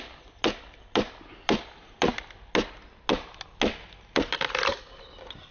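A mallet striking the back of a froe about twice a second, driving the blade down through an ash log to split off a shingle, with a quicker cluster of knocks about four seconds in. The froe is slow to go through because the split is running into a knot.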